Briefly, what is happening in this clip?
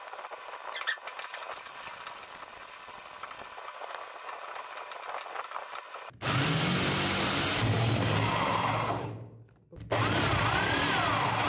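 A wooden box rubbed back and forth on a sheet of sandpaper laid flat, giving an uneven, scratchy rasp.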